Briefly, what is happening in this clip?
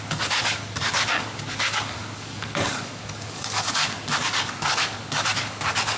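Chef's knife slicing through an eggplant on a wooden cutting board.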